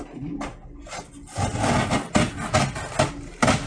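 Scissors blade slicing through packing tape along the seam of a cardboard box, scraping against the cardboard; faint clicks at first, then loud, irregular rasping strokes from about one and a half seconds in.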